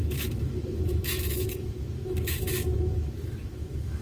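Straight razor scraping through lathered stubble on the chin and neck: a few short, faint scratchy strokes roughly a second apart.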